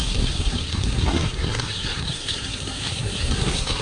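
Bicycle rolling along a gravel-and-dirt track: a steady low rumble of tyres and wind on the microphone, easing a little about two seconds in.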